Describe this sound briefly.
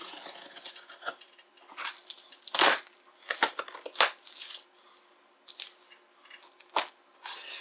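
Packing tape and cardboard being slit with a box cutter and ripped open: several long ripping, scraping stretches with sharp knocks and clicks in between.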